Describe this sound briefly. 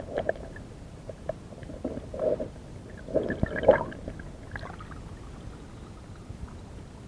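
Muffled underwater gurgling and bubbling picked up by a submerged camera, coming in irregular spells.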